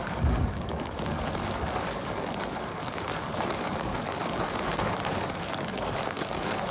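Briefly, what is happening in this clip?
Rain falling on a car windscreen: a steady hiss filled with many sharp drop hits.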